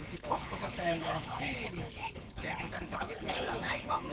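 A cricket chirping in a fast, even rhythm of about five short, high-pitched pulses a second. It stops about half a second in and starts again near the two-second mark.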